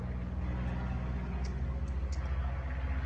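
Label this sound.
vehicle engine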